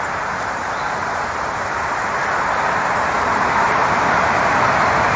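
Steady background hiss of outdoor ambience, with no distinct sound standing out.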